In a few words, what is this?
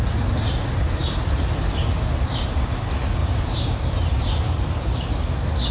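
electric dirt bike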